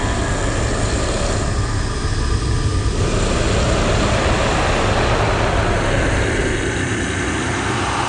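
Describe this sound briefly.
Massed growling voices of an extreme-vocal choir forming a loud, dense rumbling wall of sound.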